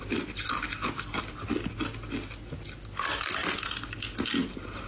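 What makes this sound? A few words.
ice chewing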